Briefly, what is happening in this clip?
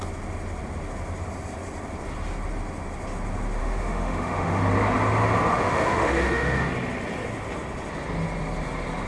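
Inside a 1992 Nissan Diesel U-UA440LSN city bus standing still, its diesel engine idling with a steady low rumble while traffic passes outside.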